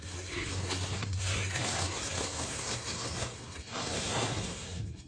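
Clear plastic wrapping crinkling and rustling as a braided bag strap is handled and pulled out of it, dying down near the end.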